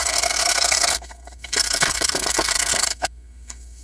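A ratchet wrench clicking rapidly as it runs the oil filter housing bolts down, in two runs of a second or so each with a short pause between.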